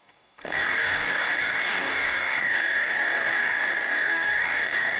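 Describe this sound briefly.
OS 46 LA two-stroke glow engine swinging an 11x6 propeller.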